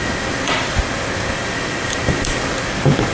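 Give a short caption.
Scattered small clicks and scratching as a hand tool picks and scrapes at a torn BuildTak build-surface sheet on a glass 3D printer bed.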